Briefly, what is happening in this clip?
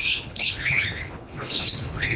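A flock of Fischer's lovebirds chattering, with rapid high-pitched shrieks and chirps following one another almost without pause.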